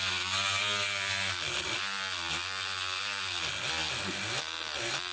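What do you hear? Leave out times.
WL-800 mains-powered micro grinder (a small rotary tool) drilling into a block of wood with a thin twist bit, its small motor whining steadily. The pitch sags and recovers again and again as the bit bogs down in the wood, close to stalling.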